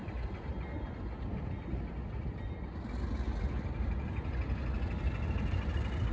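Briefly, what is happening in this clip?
A train rolling past, its cars giving a steady low rumble.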